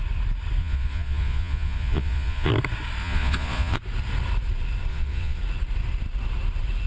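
Jump plane's engine and the wind rushing past the open door, a steady, loud, low rumble. A few knocks from gear and bodies moving in the cabin, the sharpest about three and a half seconds in.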